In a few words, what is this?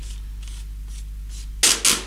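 packaging tape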